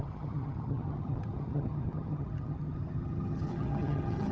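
Union Pacific GE ES44AC diesel locomotive approaching and passing, its low engine rumble growing steadily louder. About three seconds in, a few steady higher tones and light ticks join the rumble.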